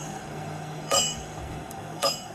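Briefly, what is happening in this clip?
Hammer striking a wooden-handled, wire-bound hot cutter to split a red-hot steel bar on an anvil.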